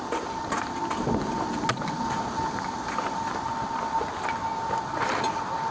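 High-pressure drain jetter running steadily, a constant high whine over engine and pump noise, with footsteps ticking over it.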